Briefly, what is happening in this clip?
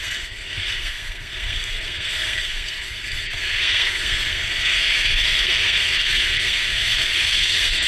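Skis sliding and scraping down a packed snow slope, a steady hiss that swells and fades with each turn, with wind rumbling on the body-mounted camera's microphone.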